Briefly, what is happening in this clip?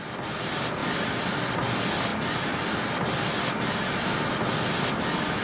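Large-format inkjet printer printing, its print head carriage sweeping back and forth.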